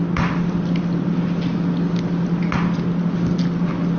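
A steady low hum with two sharp clicks, about half a second in and near three seconds in, and a few fainter ticks, as a small hot sauce bottle with a metal cap is handled at a meal table.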